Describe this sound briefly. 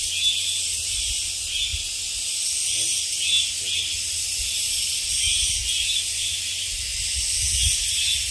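Steady chorus of summer insects in a forest, a dense high-pitched shrill of many layered tones with a slight pulsing, with a low rumble underneath.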